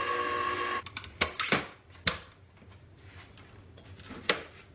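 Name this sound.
stand mixer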